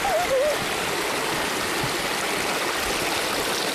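Shallow mountain creek rushing over rocks close by, a loud, steady wash of water. A short wavering vocal sound is heard in the first second.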